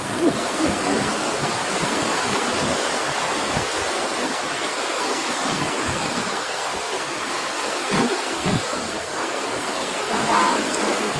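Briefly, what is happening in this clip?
Steady sea surf washing below the cliff, mixed with wind buffeting the microphone.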